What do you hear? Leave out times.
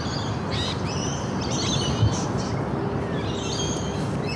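Birds chirping and calling again and again over a steady outdoor background hiss.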